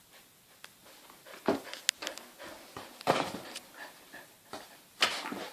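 Dog playing with a balloon: a few scattered knocks, scuffs and rubbing noises as the balloon is mouthed and pushed about, coming about one and a half, three and a half and five and a half seconds in.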